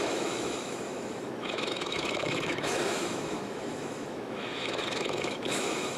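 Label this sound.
dog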